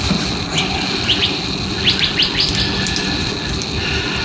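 Small birds chirping: a few short, quick high notes, then a rapid run of them about two seconds in, over a steady low hum.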